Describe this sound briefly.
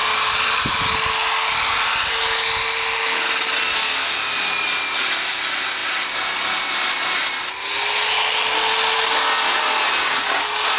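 A 3/8-inch electric drill spins a flexible abrasive bristle wheel, scrubbing the E-coat off small spots on a steel door-skin flange. The motor's whine sags in pitch and picks back up several times as the wheel is pressed in and eased off, over a steady scraping hiss.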